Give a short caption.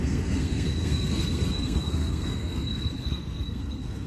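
Enclosed autorack freight cars rolling past close by.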